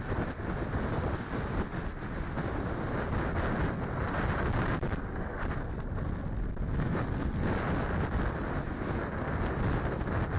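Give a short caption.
Strong wind buffeting the microphone: a loud, rough rumble that rises and falls in gusts.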